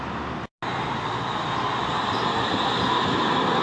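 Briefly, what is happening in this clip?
Manchester Metrolink M5000 tram running on its rails, a steady rumble with a high wheel squeal at times.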